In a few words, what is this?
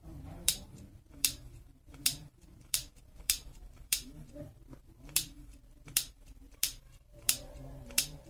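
lighter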